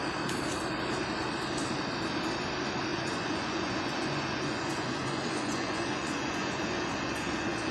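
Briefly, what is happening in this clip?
Steady background hum and hiss with no distinct events. It holds an even level, with a low drone and a few faint high steady tones.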